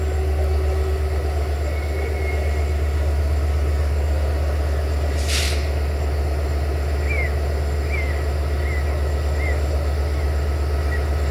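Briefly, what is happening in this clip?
Diesel locomotive idling at a standstill, a steady low throb.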